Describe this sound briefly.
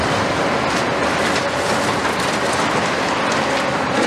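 Heavy diesel crawler excavators running together: a dense steady engine and hydraulic drone with a faint held whine, dotted with scattered small clanks and knocks of steel and rubble.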